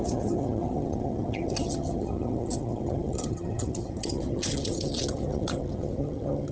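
Fingers peeling a mandarin orange: faint, scattered small tearing and crackling ticks of the rind and pith being pulled away, over a low steady room hum.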